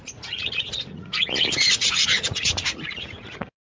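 Budgerigars chirping and chattering in a cage, many short high calls, densest about one and a half seconds in. The sound cuts out briefly just before the end.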